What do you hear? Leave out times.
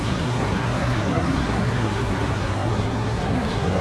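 A steady low rumble under an even hiss.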